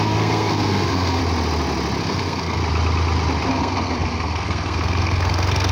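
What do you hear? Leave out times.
Diesel farm tractor engine running steadily at raised revs while its hydraulic lift tips a loaded trolley.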